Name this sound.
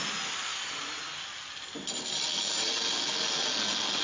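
angle grinder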